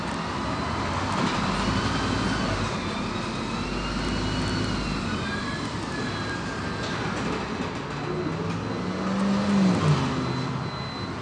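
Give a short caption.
PAZ 320414-14 city bus under way, heard from on board.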